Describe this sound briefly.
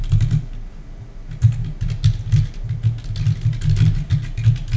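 Computer keyboard typing in quick irregular bursts of keystrokes.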